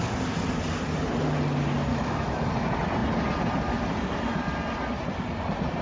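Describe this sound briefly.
Express passenger train passing at speed behind an EMD WDP-4 diesel locomotive with a WAP-7 electric piggybacked.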